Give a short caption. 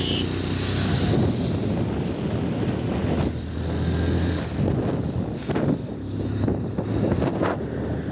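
Motorcycle ridden at speed, heard from the rider's seat: the engine running under way with wind rushing over the microphone.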